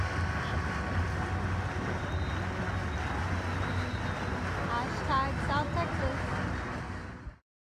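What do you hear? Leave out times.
Motorboat underway: the motor is a steady low drone under wind and rushing water on the microphone.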